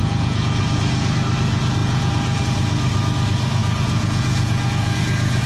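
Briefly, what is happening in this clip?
Union Pacific diesel freight locomotives approaching: a continuous heavy low rumble.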